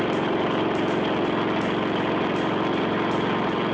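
Loud, steady rush of wind buffeting a phone microphone, with a running engine underneath it.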